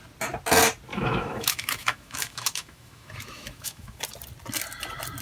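Rustling and a few sharp crackles of a plastic sticker pack being picked up off a paper layout and handled, with a softer crinkle near the end.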